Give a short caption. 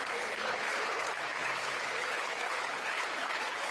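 Audience applauding.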